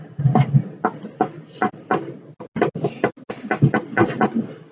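Felt-tip pen tip tapping dots onto paper, making a pointillism pattern: faint, quick, irregular taps, about three or four a second.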